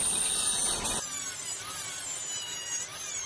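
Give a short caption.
Dremel rotary tool with a cut-off wheel.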